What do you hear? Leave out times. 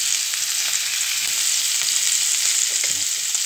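Boiled baby potatoes frying in a kadai: a steady sizzling hiss.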